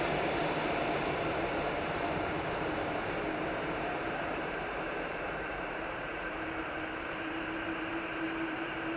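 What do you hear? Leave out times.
Airbus A320 jet engines running as a steady rushing noise with a faint hum, slowly fading as the airliner moves away.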